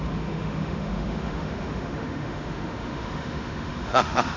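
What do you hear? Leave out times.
Steady outdoor city background noise.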